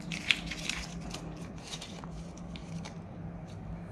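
Polymer banknotes being handled and shuffled by hand: crisp rustles and clicks, densest about half a second to one and a half seconds in, then fainter.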